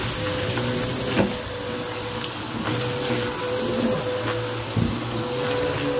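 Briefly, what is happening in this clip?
Upright bagless vacuum cleaner running steadily, with a constant tone over its rushing airflow, as it sucks up a thick layer of confetti, glitter and small debris from carpet. Scattered crackles and clicks come from pieces being pulled into the nozzle.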